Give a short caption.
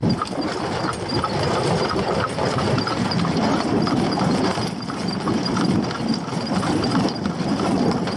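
A horse's hooves clip-clopping steadily on a paved road as it pulls a buggy.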